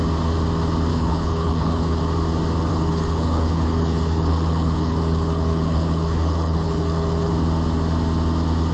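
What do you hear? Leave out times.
Cessna 172's piston engine and propeller droning steadily in flight, heard from inside the cabin: a loud, even, low hum with no change in pitch.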